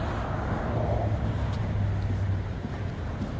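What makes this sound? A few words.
ambient noise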